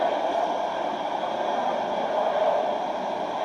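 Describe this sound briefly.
Convair CV-580 turboprop airliner passing low overhead, its propellers and turbines making a steady drone.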